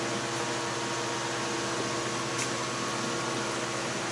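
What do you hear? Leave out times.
A steady machine hum with several constant tones under an even rushing noise, unchanging throughout.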